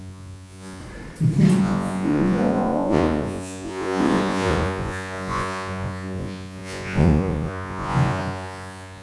Using a boat in a flooded underground mine. A friend is going naked in a 11°C water, level is 1,50 meter high, he's searching a boat docked 200 meters more far.
Ottange, France